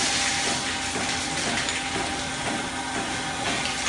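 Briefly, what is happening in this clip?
Milking parlour machinery running: the milking system's steady hum with a fast, even pulsing from the pulsators on the milking units.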